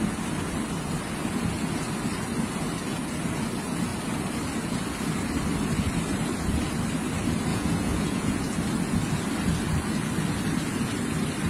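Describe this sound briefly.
Heavy rain pouring down together with the rushing of brown floodwater flowing fast down a street during a flash flood, a steady, unbroken rush of water.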